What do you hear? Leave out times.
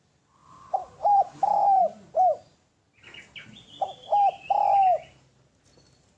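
Spotted dove cooing.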